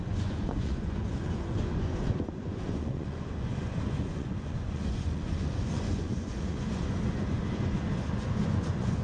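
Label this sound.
freight train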